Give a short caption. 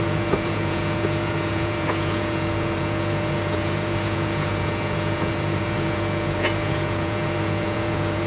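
Steady electric hum and fan noise from an induction cooktop heating a stainless steel saucepan of boiling dark brown sugar syrup, with a few faint light taps of a wooden spatula against the pan.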